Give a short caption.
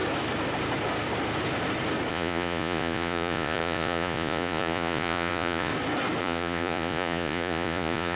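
Steady running noise of a train under way, wheels rolling on the rails, heard as a heritage railway coach in motion.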